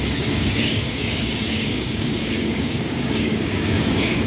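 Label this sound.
freight train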